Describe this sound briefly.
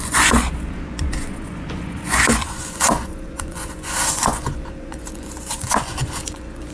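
A knife cutting through crisp Chinese cabbage onto a wooden cutting board: separate crunching cuts, each ending in a knock on the board.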